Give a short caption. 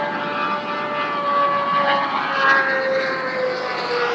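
KillaJoule electric sidecar streamliner running past at speed.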